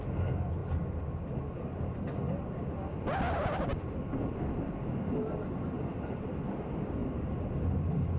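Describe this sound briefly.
Keihan electric train running at speed, heard from inside the passenger car: a steady rumble of wheels and running gear with a faint steady high hum.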